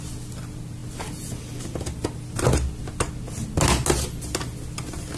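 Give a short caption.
Prying the bottom case off an Asus Vivobook S15 S530 laptop: scattered sharp clicks as the tool works along the case edge and the cover's clips release.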